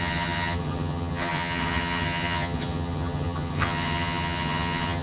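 Cordless drill-driver backing screws out of an air conditioner's plastic front frame. Its motor whine comes in short runs of about a second, starting and stopping three times.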